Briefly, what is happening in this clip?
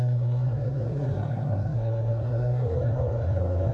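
Side-by-side UTV engine running steadily under load as it drives a rough dirt trail, heard from on board.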